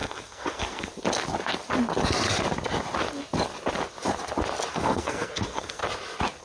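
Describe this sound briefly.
Footsteps of hikers walking on a dirt trail through dry grass, with trekking pole tips striking the ground, in a quick, uneven run of crunches and taps.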